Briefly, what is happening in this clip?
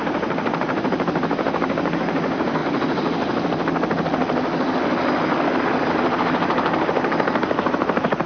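Light helicopter hovering close by, its two-bladed main rotor chopping rapidly and evenly over the engine noise.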